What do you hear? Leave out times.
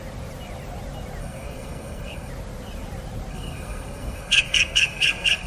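Common kingfisher calling.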